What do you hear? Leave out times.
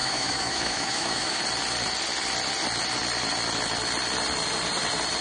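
Small battery-powered one-hand chainsaw running at steady speed and cutting through a wooden post, with a constant high whine over the chain chewing the wood.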